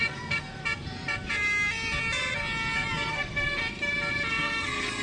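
Multi-tone 'telolet' bus horn of the Basuri type playing a tune over street traffic. It begins with a run of short notes, then holds longer notes that step up and down in pitch.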